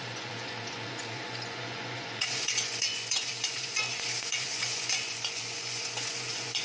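Garlic, ginger and onion sizzling in oil in a stainless steel pan, being sautéed toward golden brown. From about two seconds in, a metal spoon stirs them, clinking and scraping against the pan.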